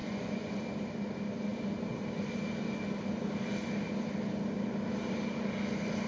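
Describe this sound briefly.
John Deere combine harvester running as it cuts wheat, a steady diesel engine drone.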